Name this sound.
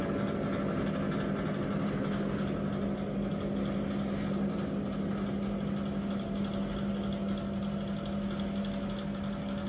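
hum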